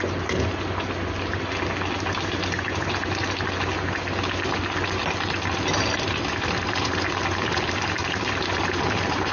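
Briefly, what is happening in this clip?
Liquid boiling in a pot on the stove, a steady bubbling.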